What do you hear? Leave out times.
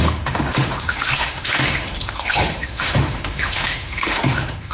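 Tap water running into a plastic basin of water in a sink, with splashing as hands rinse broccoli and mushrooms.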